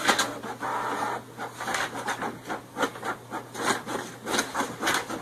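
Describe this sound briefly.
Paper rustling and scratching as a cat paws at sheets in an inkjet printer's output tray: a long run of irregular, quick scratchy rustles and light taps.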